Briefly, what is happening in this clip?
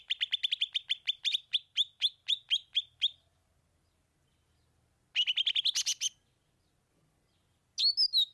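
Green leafbird (cucak ijo) lure call.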